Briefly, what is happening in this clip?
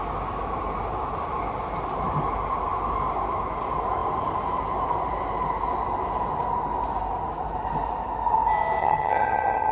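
Singapore MRT train running, heard from inside the carriage, with a steady electric motor whine over the rumble of the ride.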